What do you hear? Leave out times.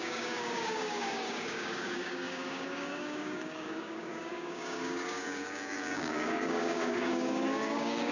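Racing motorcycle engines at high revs on track.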